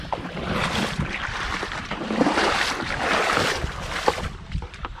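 Shallow seawater sloshing and splashing around the legs of someone wading out onto a sand beach. The splashing eases off near the end.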